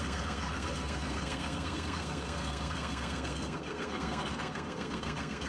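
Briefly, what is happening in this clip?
Drill press running with its bit boring into an aluminum tube.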